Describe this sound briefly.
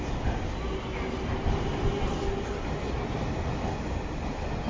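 Electric limited express train pulling out of the platform and passing close by: a steady low rumble of the cars and wheels on the rails, with a faint steady hum.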